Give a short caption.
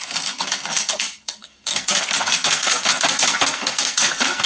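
Wire balloon whisk beating a thin liquid batter in a stainless steel bowl, the wires rattling rapidly against the metal. It comes in three spells.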